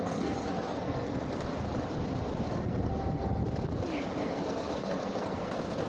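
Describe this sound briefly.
Ride-on miniature railway train running along its track.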